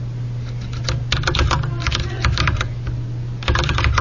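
Computer keyboard keys being typed in short runs of clicks, from about a second in until nearly three seconds, then another quick run near the end.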